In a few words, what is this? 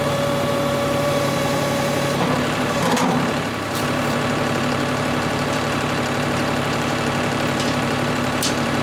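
tractor engine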